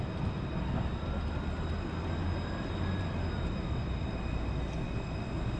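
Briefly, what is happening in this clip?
Tram running past close by on street track, a steady low rumble of wheels and motors.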